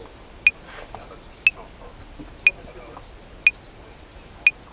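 Metronome clicking at 60 beats per minute: one sharp click each second, five in all, over faint background room sound.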